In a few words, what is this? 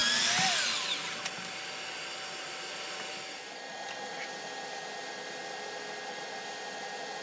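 band saw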